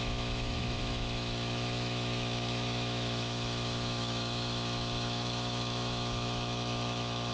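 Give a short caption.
Small outboard motor on a fishing kayak running steadily at constant pitch while under way.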